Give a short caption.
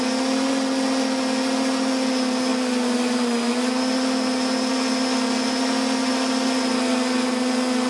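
Multirotor drone's electric motors and propellers humming at a steady pitch while it hovers, picked up by its own onboard microphone.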